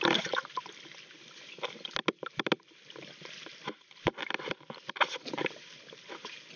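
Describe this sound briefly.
Water splashing, sloshing and dripping right against a camera on an inflatable foil wing, in uneven bursts as the rider thrashes in the water and climbs back onto the board. The sound cuts out completely for a moment several times.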